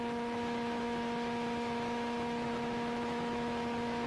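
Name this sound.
RC plane motor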